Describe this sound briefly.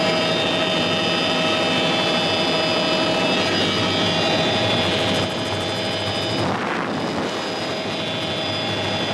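Helicopter in flight heard from inside the cabin.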